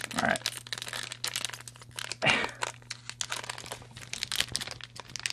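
Foil wrapper of a Magic: The Gathering booster pack crinkling and tearing as it is worked open by hand, a dense run of small crackles that is hard to get open.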